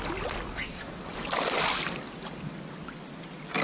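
Water sloshing and splashing around a kayak, with a louder splash about one and a half seconds in and another short one near the end.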